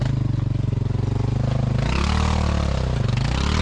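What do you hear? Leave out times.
Habal-habal motorcycle taxi's engine running under way.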